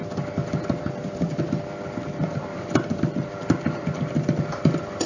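Hands patting and pressing a ball of soft bun dough flat on a countertop: a run of soft, quick pats and taps. A sharp click about halfway and a brighter clink near the end.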